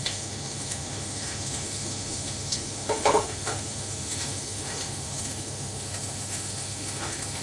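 Hot oil sizzling steadily in a roasting pan around a pork roast, with scattered small crackles and one brief louder sound a little over two and a half seconds in.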